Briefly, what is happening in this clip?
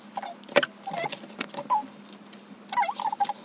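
Glossy photobook pages being turned and handled.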